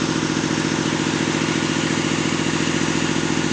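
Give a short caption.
Small single-cylinder stationary diesel engine running steadily at a constant speed.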